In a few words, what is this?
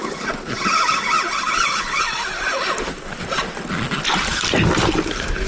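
fishing reel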